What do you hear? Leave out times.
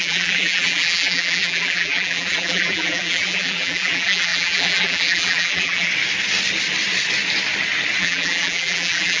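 Small line-following toy robots running on a paper track, their tiny gear motors giving a steady, high whirring hiss.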